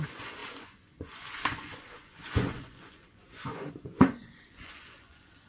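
Bubble wrap rustling and a cardboard box knocking against a table as the box is pulled out of the wrap and set down: a handful of sharp knocks, the loudest about three and a half seconds in.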